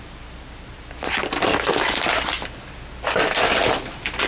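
Plastic soft-bait packages crinkling and rustling as they are handled, in two bouts: one starting about a second in and another near the end.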